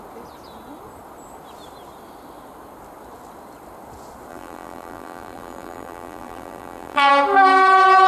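Class 37 diesel locomotive's two-tone horn sounded by an approaching train, starting about six and a half seconds in: a short low note, a longer higher note, then the low note again. Before it, only a faint steady outdoor hiss.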